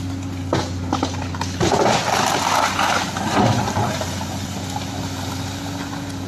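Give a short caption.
Hydraulic excavator's diesel engine running steadily under working load. Over it come irregular crashes and cracks of wood and debris as the machine breaks and shifts a fallen tree.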